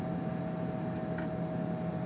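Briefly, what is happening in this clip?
Embraer ERJ 145's rear-mounted Rolls-Royce AE 3007 turbofan engines running at taxi power, heard inside the cabin: a steady whine over a rushing hum.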